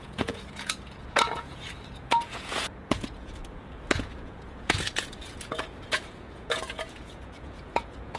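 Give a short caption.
Tent being pitched: irregular clicks, knocks and light thuds of poles and gear being handled, a few with a brief metallic ping.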